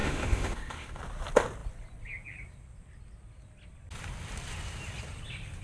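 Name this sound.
footsteps in grass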